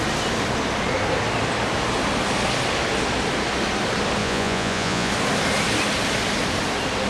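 Steady rain falling on tree leaves, an even, unbroken hiss.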